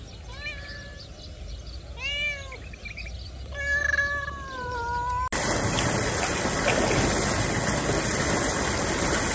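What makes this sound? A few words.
cat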